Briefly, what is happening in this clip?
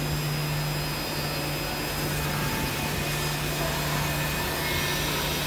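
Holztek Tectra 328 CNC panel saw running and cutting through board under its pressure beam: a loud, steady whir and hiss.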